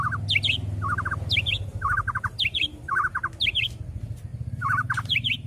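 White-rumped shama chirping in a steady pattern: a quick run of three or four short notes, then a higher double note, repeated over and over with a short break about two-thirds of the way through.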